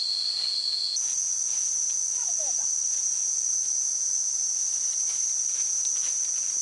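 Insects droning in a steady high-pitched buzz, which jumps to a higher pitch about a second in. Faint rustling of dry leaf litter underfoot sounds now and then.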